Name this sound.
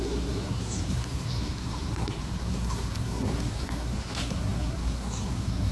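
rain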